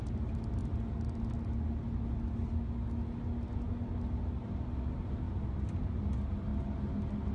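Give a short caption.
BMW E46 330Ci's straight-six heard from inside the cabin, running hard at track speed with its note holding fairly steady, over dense road and wind noise.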